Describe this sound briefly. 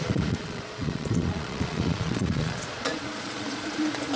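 Stovetop cooking.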